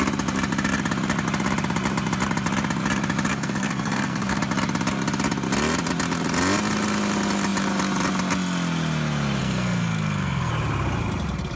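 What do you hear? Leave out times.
1974 Polaris Electra snowmobile's 340 cc two-cylinder two-stroke engine running steadily.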